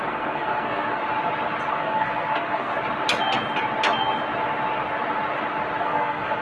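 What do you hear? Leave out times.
WAG-5 electric locomotive standing after start-up, its machinery giving a smooth, steady hum with a held tone.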